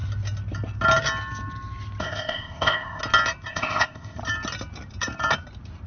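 Loose steel bolts and metal water-pump parts clinking and ringing against each other and the concrete, about a dozen sharp metallic clinks with short ringing tails. A low hum cuts off about a second in.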